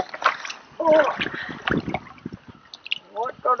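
Small water sounds and scattered light knocks in an aluminium canoe, with a short voiced exclamation about a second in and a laugh near the end.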